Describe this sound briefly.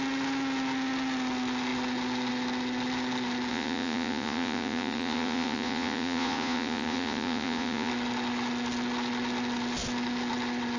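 Mini Skywalker RC plane's electric motor and propeller whining steadily in flight.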